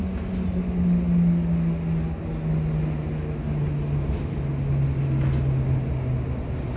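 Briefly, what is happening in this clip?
Electric suburban train heard from inside the car: the traction motors whine in a steady falling pitch as the train slows, over a constant rumble of wheels on rails, with a few light clicks.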